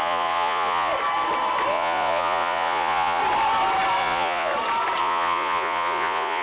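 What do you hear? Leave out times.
Theatre audience cheering and screaming, many high voices overlapping, with some clapping.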